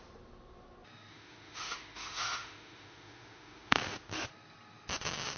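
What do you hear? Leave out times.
MIG welding arc running steadily as a bead is laid on eighth-inch steel panel seams.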